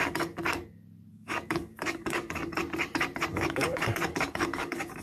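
Plastic intake air-filter housing being screwed by hand into an air compressor's pump head: a quick run of small clicks and rubbing from the threads and fingers on plastic, with a short pause about half a second in.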